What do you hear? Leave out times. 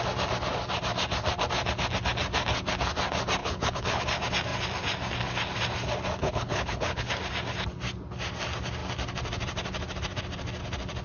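Shoe-cleaning brush scrubbing soap lather over a leather loafer: rapid, continuous back-and-forth bristle strokes, a dense scratchy rubbing.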